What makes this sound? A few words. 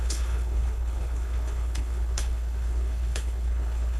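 computer keyboard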